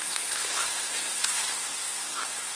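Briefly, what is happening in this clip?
Scattered clicks and scrapes of a utensil in a frying pan and against a plate as fried cuy is lifted out and served, over a faint steady high hiss.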